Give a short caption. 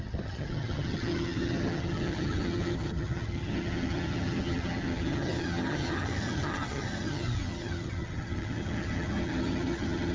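Honda VFR400 motorcycle's V4 engine running, revved up and down in repeated blips between spells of steady running.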